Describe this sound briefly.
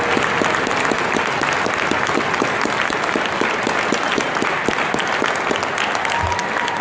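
Audience applauding.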